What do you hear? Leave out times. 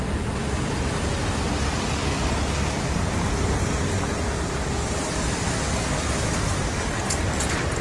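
Traffic passing on wet city streets, a steady hiss of tyres with engine hum, and indistinct voices of people nearby.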